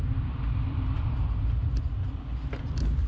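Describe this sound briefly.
Steady low rumble of wind and road noise while riding on a road.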